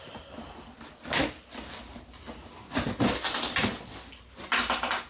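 A cardboard product box being handled and shaken: a sharp knock about a second in, then clusters of knocks and rattles around two and a half and four and a half seconds in, from loose broken pieces inside the box.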